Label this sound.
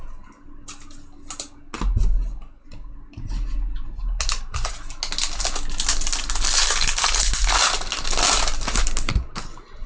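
foil wrapper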